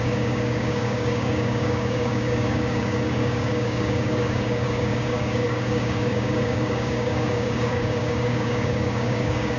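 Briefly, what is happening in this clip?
A steady mechanical hum, with a low drone and several constant tones that do not change. There are no agitator strokes or sloshing.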